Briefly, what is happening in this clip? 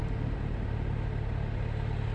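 Motorcycle engine running under way at a steady speed.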